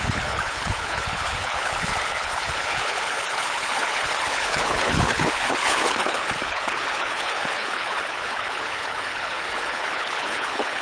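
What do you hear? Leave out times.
Shallow river water running over stones in a riffle, a steady rushing flow. A few soft low thumps come and go over it.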